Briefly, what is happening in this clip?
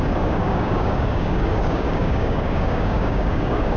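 Escalator running steadily under a rider: an even, low rumble of the moving steps and drive.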